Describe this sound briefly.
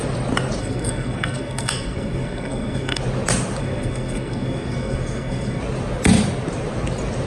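Small clicks and knocks of a 35mm film cassette and a Hasselblad XPAN II camera being handled during film loading.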